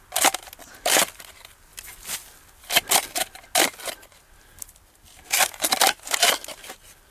Using a shovel to dig a hole in very dry dirt. Recorded with a Zoom H5.
arid, dig, digging, dirt, dry, earth, field-recording, ground, hole, scraping, shovel, spade